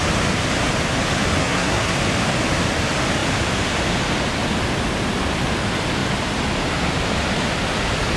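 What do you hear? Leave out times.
Steady, loud rush of a mountain river tumbling over rocks, white water spilling into a pool.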